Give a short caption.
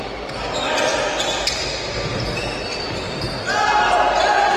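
Live basketball game in a gym: the ball bounces on the hardwood floor and there are occasional sharp knocks.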